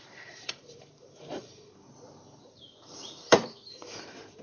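Mostly quiet handling noise as the oil filter housing of a BMW M50 six-cylinder is worked loose by hand. There are a couple of faint knocks and one sharp click of a part or tool about three and a half seconds in. A bird chirps faintly just before the click.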